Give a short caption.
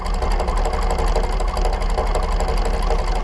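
Dragster engine idling steadily and loudly, picked up close by a camera mounted on the car.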